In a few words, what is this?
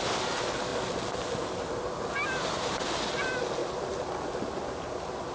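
wind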